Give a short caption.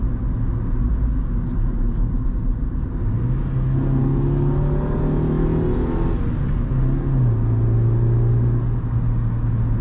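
1997 Honda Civic 1.4i's four-cylinder petrol engine heard from inside the cabin, droning at a steady cruise with road and tyre noise.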